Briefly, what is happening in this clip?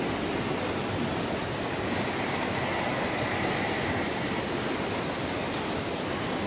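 Floodwater pouring over a dam's concrete spillway and rushing through a shallow, foaming channel: a steady, even rush of water. The reservoir is full and overflowing after heavy rain.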